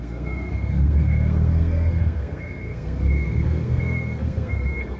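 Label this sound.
forklift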